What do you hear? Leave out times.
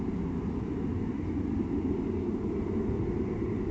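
Jet aircraft engines heard from across an airfield.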